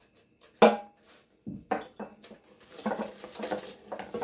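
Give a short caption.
Plastic air-fryer basket being handled and tipped, cooked potato gnocchi dropping out of it into a glass bowl.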